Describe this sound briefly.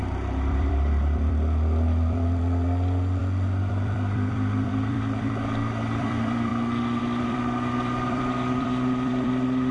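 Motorcycle engine running at low revs.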